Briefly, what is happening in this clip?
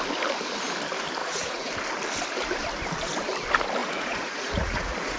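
Shallow river rushing steadily over a rocky riffle.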